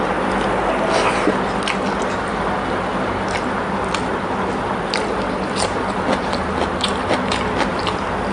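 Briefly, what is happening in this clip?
Close-miked chewing and mouth sounds of a man eating mutton curry and rice by hand: a steady run of wet smacks and small clicks throughout.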